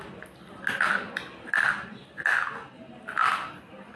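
A slate pencil being bitten and crunched between the front teeth: about six sharp, brittle snaps, each with a short gritty crunch after it.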